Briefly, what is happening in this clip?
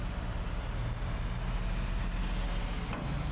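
Diesel engine of a truck-mounted knuckle boom crane running steadily to drive the crane's hydraulics during a load test.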